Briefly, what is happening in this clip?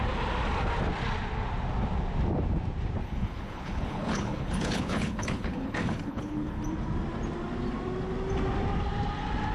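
Road vehicle in motion.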